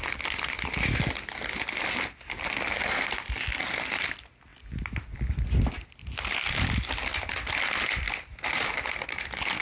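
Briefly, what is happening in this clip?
Clear plastic packaging crinkling and rustling in irregular bursts as hands rummage through bagged clothes in a cardboard box and lift them out.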